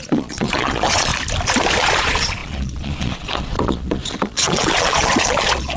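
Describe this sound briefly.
Lake water splashing and sloshing against a plastic kayak in two long swells.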